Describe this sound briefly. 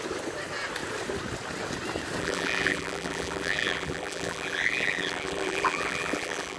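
Swimmers splashing in a pool.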